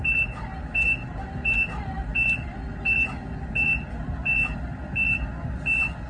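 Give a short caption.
VeinGogh vein-treatment machine beeping with each automatic pulse of its needle probe.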